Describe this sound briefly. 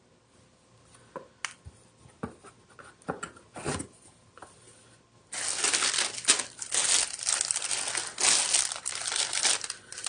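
Clear plastic bag crinkling and rustling in several spells.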